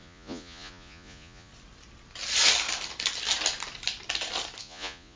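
Crinkling and crackling of a foil sticker-packet wrapper being handled, starting about two seconds in and trailing off into scattered crackles, after a few light clicks of stickers being shuffled.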